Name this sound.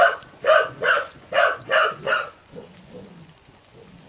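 dog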